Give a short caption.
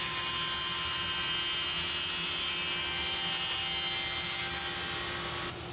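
Sliding panel saw running steadily and cutting sheets of half-inch pre-finished birch plywood.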